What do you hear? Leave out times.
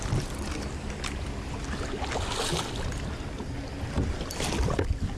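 Wind rumbling on the microphone, with a few short sharp splashes and knocks as a hooked smallmouth bass thrashes at the surface beside the boat.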